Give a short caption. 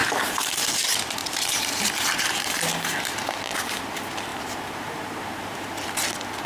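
Thin plastic packaging from a chocolate surprise egg's toy crinkling and crackling as it is handled, with small sharp clicks.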